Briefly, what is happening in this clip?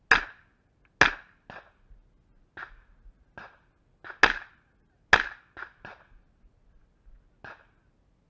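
Pistol-calibre carbine firing single shots.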